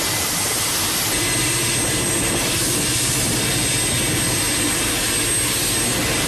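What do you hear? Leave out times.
MQ-8B Fire Scout unmanned helicopter's turboshaft engine and rotor running steadily with a high turbine whine.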